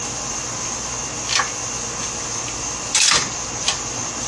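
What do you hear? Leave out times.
Scattered sharp metal clicks and clanks from an engine hoist and work on the engine as it is being lifted.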